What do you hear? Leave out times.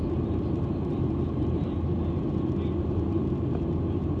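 Jet airliner cabin noise in flight: the steady rumble of airflow and engines heard from a window seat, deep and even with no change.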